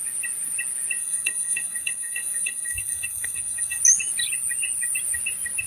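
Insects calling in a faint, steady high-pitched drone, with a separate run of quick chirps repeating about three times a second. A few low thuds come in from about halfway, the loudest near the end.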